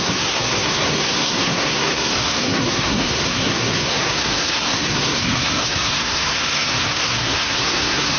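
Heavy rain falling steadily during a thunderstorm, with a low rumble of thunder under it about three seconds in.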